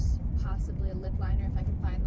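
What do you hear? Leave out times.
A woman talking throughout over the steady low rumble of a car's road and engine noise heard inside the cabin while driving.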